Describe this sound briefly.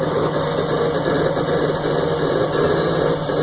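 Old 10,000 rpm IBM Ultrastar 36 GB hard drive spinning in an old, noisy computer case, a steady whine and hum that holds one pitch throughout.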